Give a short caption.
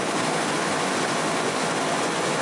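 Steady rushing wind noise over the microphone, even and unbroken, with no clear engine tone.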